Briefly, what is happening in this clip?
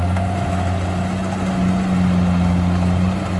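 Rice combine harvester's engine running steadily as the machine works across the field, a deep, even hum that swells and eases slightly now and then.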